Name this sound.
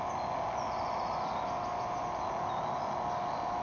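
RC boat motor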